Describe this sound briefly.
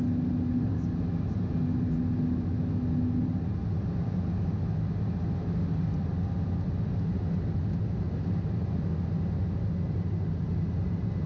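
Steady cabin roar inside an Embraer 190 climbing after take-off: the low drone of its GE CF34 turbofans and the rush of air past the fuselage, heard from a window seat.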